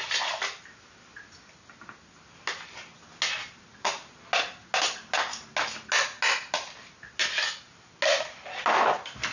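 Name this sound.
mixing bowl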